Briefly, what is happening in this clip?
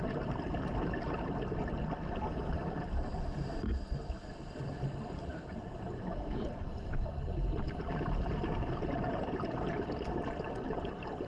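Underwater water noise picked up by a dive camera in its housing: a steady rushing and gurgling, with a few dull low knocks.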